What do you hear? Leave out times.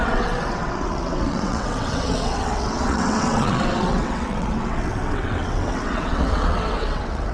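Road traffic: motor vehicles passing along a street.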